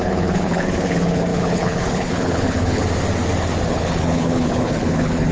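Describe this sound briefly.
Rescue helicopter flying low overhead, its rotors and turbine engines making a loud, steady noise with a constant hum.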